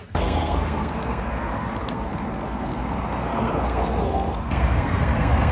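Steady road and engine noise of a moving car, a low rumble with a wash of noise above it, cutting in abruptly just under half a second in.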